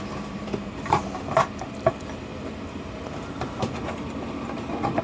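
Scattered light clicks and taps of a radio's metal cover being handled and pressed onto the chassis, with a sharper knock about one and a half seconds in.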